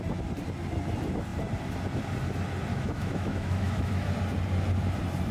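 Kubota DC-70 Plus rice combine harvester running while harvesting: a steady, loud low drone from its diesel engine and threshing machinery, with a dense rattle over it.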